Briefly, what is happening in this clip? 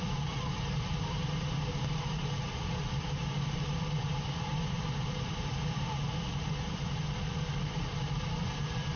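Steady low rumble of a waterfall and rushing river water.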